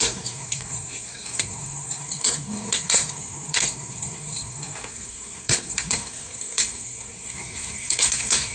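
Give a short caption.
Popcorn popping in a covered metal pan on the stove.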